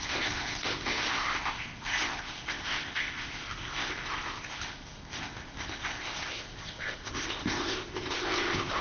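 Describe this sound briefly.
Packaging being handled while a soundbar is packed back into its box: continuous irregular rustling with many small clicks and scrapes.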